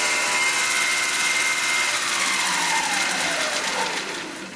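Spindle motor and chuck of a Tormach PCNC 1100 set up as a Duality lathe, running at speed and then spinning down as the CNC cycle ends. Its whine falls in pitch from about two seconds in and fades toward the end.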